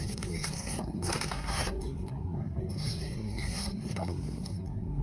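Printed paper sheets being handled and pages flipped over, rustling a few times, loudest about a second in, over a steady low hum.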